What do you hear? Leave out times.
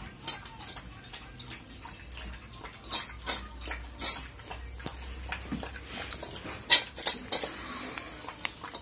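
Stainless steel dog bowl clinking and rattling as a Siberian husky puppy feeds from it, its muzzle knocking the metal.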